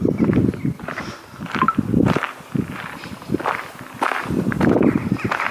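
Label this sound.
footsteps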